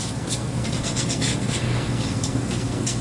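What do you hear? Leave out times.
Fingertips rubbing dry pastel pigment into a plastic model kit part in a quick run of scratchy rubbing strokes, over a steady low hum.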